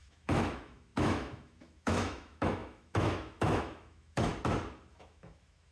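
Hammering: eight sharp blows in an uneven rhythm over about four seconds, each with a short ring after it, followed by a few faint taps.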